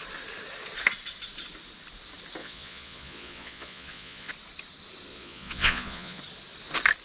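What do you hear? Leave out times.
Steady high-pitched insect chorus.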